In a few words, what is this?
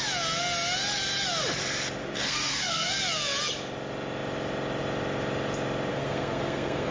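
angle grinder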